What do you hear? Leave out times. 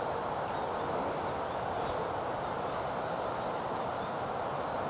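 Insects trilling in a faint, steady, unbroken high-pitched drone.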